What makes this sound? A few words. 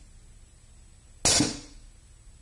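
airsoft rifle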